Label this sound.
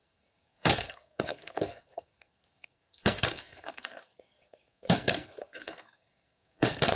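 water bottle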